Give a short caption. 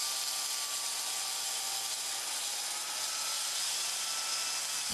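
A Bosch dust-collecting masonry grinder, with a HEPA vacuum attached, cutting along the mortar bed joints of a hard fireplace brick to free it for removal.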